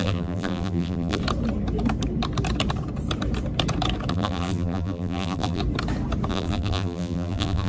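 Typing on a computer keyboard: a fast, irregular run of key clicks with no pauses, over low steady background noise.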